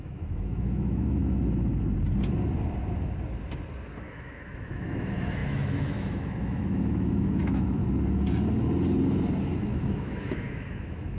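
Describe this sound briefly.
Volkswagen Kombi engine and road rumble heard from inside the van while driving.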